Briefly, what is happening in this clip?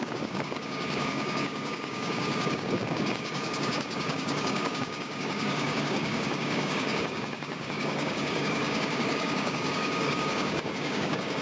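Helicopter in flight heard from inside the cabin: steady engine and rotor noise with a high whine.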